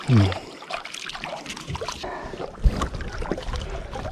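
Water splashing and sloshing against an inflatable paddleboard as a large yellowtail is grabbed by hand and hauled aboard, with a sharp thump about three seconds in.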